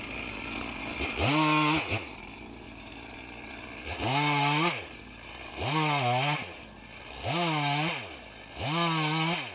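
Husqvarna two-stroke chainsaw idling between bursts and being throttled up to full revs about six times, a second or so each, while bucking a fallen log. Each burst rises in pitch and then drops back to idle.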